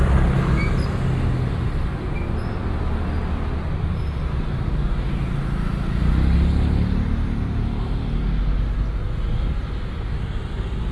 Sec., Douzhong Rd., Tianzhong Township - Walking in the traditional market
Walking in the traditional market, Traffic sound
6 April 2017, ~10:00